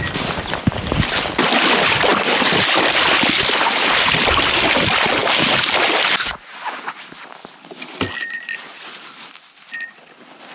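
Footsteps crunching through deep snow, then loud splashing as wader boots stride through a shallow river for about five seconds, cutting off suddenly. After that it is much quieter, with a few faint high ticks.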